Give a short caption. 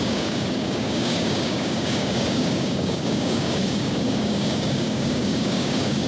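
Passenger train running at speed, heard from aboard: a loud, steady rumble and rattle of wheels on rails while crossing a steel truss bridge.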